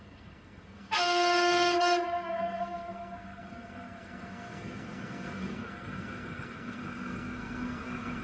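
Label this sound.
railbus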